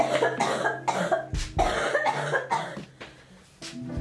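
A young woman sneezing repeatedly in quick succession, each sneeze a short, forceful burst with some voice in it. She is ill with flu.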